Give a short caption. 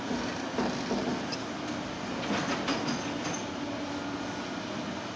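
Caterpillar 330 hydraulic excavator's diesel engine running under load.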